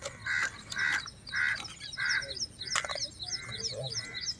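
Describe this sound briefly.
Birds calling.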